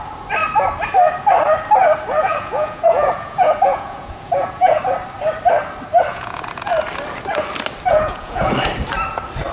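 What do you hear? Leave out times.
A small pack of beagles baying on a rabbit's scent trail.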